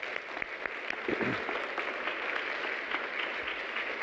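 Congregation applauding: four sharp, louder claps close by in the first second or so, then steady clapping from many hands.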